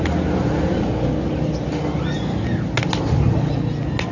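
Pliers clicking on the wire that binds a roasted chicken to its bamboo spit: two sharp clicks close together about three seconds in and a louder one about a second later, over a low steady hum.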